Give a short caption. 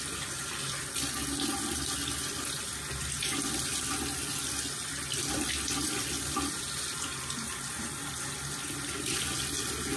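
Bathroom sink tap running steadily, with water splashing unevenly as a face is washed under it.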